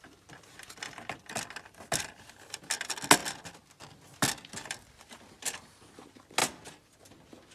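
Plastic retaining clips snapping and a Hyundai Terracan's perforated front grille panel rattling as it is pressed back into place by hand: a run of irregular sharp clicks and knocks, the loudest about three seconds in.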